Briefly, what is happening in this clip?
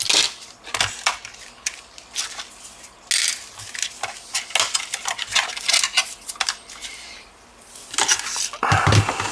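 Intermittent clicks, taps and rattles of a screwdriver, small screws and plastic parts while the display of an HP Pavilion dv6000 laptop is unscrewed and lifted off the base.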